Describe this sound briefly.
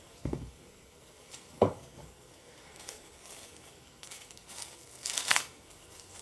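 Plastic wrap rustling in short, irregular bursts as it is cut, handled and stretched over a plastic seedling container.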